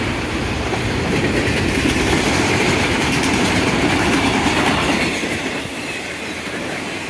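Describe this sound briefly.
Freight train of autorack cars rolling past at speed: a steady rumble with the clatter of wheels over rail joints.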